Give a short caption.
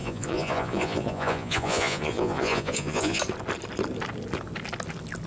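Close-miked chewing and slurping of fried instant noodles (Indomie mi goreng).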